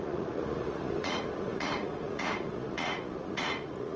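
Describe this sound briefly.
Blacksmith's hammer striking hot 3/8 in 1018 steel bar on an anvil.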